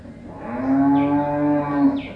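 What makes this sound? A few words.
animal call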